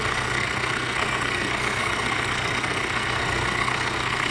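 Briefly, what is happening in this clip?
Diesel engine running bare on the ground, out of its vehicle, idling steadily on a test run after a rebuild in which it was re-sleeved following a seizure.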